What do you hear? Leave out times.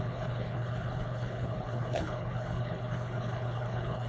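Steady low mechanical hum.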